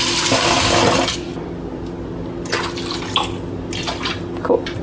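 Kitchen tap running into a clear salad spinner bowl of grapes in a stainless steel sink, filling it with water. The tap shuts off about one and a half seconds in, leaving only a few faint clicks.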